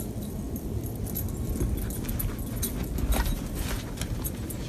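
Footsteps crunching through fresh snow: an uneven run of short, crisp crunches, with a stronger one about three seconds in, over light metallic jingling.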